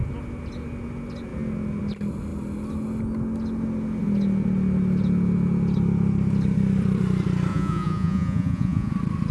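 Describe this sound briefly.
Electric high-speed inspection train running slowly under its own power from the overhead line.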